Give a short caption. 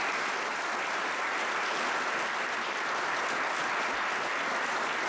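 Church congregation applauding steadily.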